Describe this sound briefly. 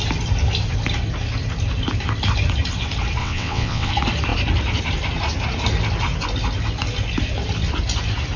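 Young puppies play-fighting and mouthing each other.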